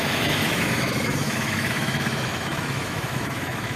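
A steady engine drone with street noise, like a vehicle idling close by.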